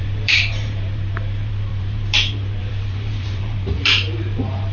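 Three sharp clicks about two seconds apart, the switches of a Zeiss OPMI Lumera 300 surgical microscope's control foot panel being pressed, over a steady low hum.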